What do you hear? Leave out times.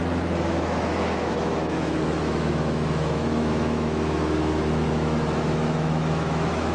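Cockpit noise of a Mudry CAP 10B in flight: the four-cylinder Lycoming engine and propeller running under a loud, steady rush of air.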